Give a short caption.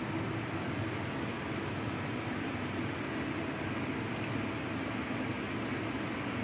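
Portable on-site machining rig turning a cement-crusher shaft.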